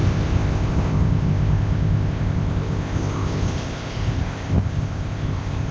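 Steady rumble of wind on the microphone of a moving motorbike, over the even hum of its engine and light street traffic.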